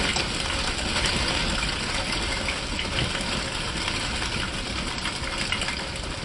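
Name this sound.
hail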